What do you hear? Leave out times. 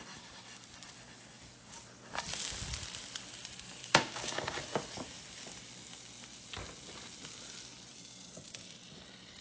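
Sandwich frying in bacon grease in a pan: a steady sizzle, broken by several sharp knocks against the pan.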